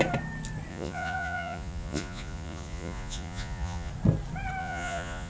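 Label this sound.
cat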